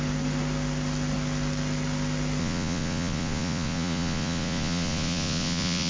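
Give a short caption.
Steady electrical mains hum picked up through the microphone and sound system, a low buzzing drone of several fixed tones over faint static.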